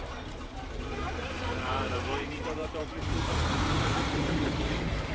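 Engines of WWII military vehicles, a tracked armoured vehicle and a jeep-type vehicle, rumbling low as they drive slowly past. The sound gets louder about three seconds in as a vehicle comes close.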